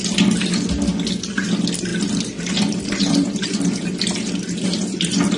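Kitchen tap running steadily into a stainless steel sink, the stream splashing over hands that squeeze and rinse a lump of wet wheat-flour dough, with small irregular splashes throughout.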